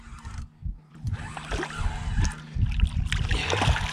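Hooked channel catfish thrashing and splashing at the water's surface beside the boat as it is reeled in. The splashing starts about a second in and goes on unevenly over low thumps.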